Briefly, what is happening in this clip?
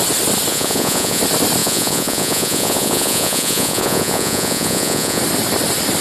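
Compressed-air spray gun hissing as it sprays glaze onto a ceramic basin, a loud continuous hiss that swells and eases.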